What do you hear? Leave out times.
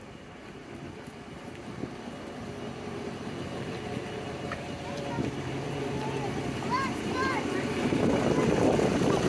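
Urban street traffic.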